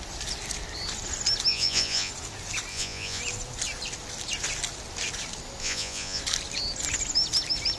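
A songbird sings a short phrase of four or five quick high notes, twice, about six seconds apart, over a low steady rumble with scattered clicks.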